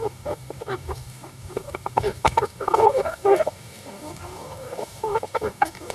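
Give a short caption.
Small flock of bantam Cochin, satin and Silkie hens clucking as they feed, in short scattered bursts.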